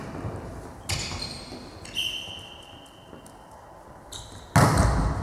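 Volleyball being played in a large sports hall: a sharp hit on the ball about half a second in, a quiet lull with a thin steady tone, then a loud hit near the end and a second sharp strike just after, each echoing in the hall.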